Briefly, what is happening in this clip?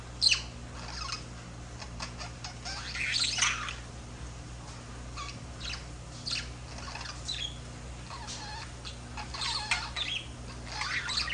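Budgerigars chirping and warbling in short, scattered calls, a few louder ones standing out, over a steady low hum.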